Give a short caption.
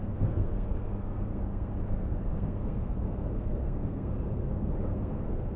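Steady low drone of a truck's diesel engine and tyre noise, heard inside the cab while cruising on the highway.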